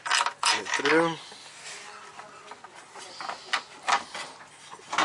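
Metal scraping and clicking as a long bolt is worked by hand through a VW Mk2 front control arm bushing and subframe bracket: two sharp scrapes early, a short squeak about a second in, then scattered clicks near the end.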